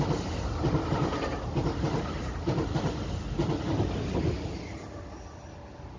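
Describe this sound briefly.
Electric commuter train passing close by, its wheels clicking over the rail joints in a steady rhythm.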